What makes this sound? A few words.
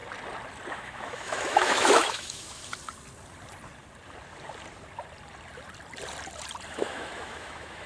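sea waves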